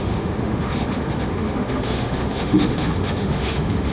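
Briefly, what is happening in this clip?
Copic E57 Light Walnut marker nib stroking back and forth on tracing paper in many short, scratchy strokes, filling in and blending the wood-floor colour.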